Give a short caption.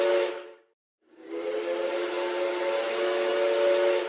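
Steam locomotive #425's chime whistle.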